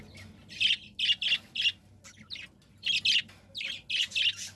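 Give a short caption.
Budgerigars chattering and chirping in a steady stream of short, quick, high calls, with a few harsher squawks.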